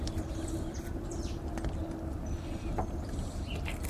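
Kittens eating waffles: a few scattered small crunches and clicks from their chewing over a steady low hum, with faint high chirps.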